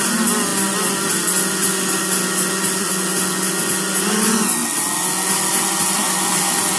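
DJI Mavic 2 Zoom quadcopter's propellers whining steadily in flight. The pitch swings up and back down briefly about four seconds in as the drone climbs.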